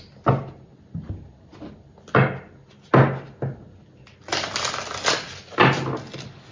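Tarot cards being handled: a few sharp snaps as cards are set down on the table, the loudest about three seconds in, then about a second of cards shuffling. A voice starts speaking near the end.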